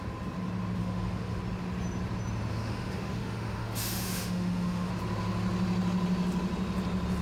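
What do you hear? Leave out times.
City bus diesel engine idling with a steady low hum.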